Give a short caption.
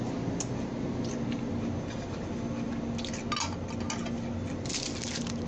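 Kitchen handling noises.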